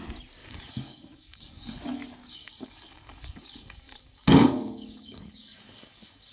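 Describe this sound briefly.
Many small birds chirping in a dense, steady chorus of rapid high notes.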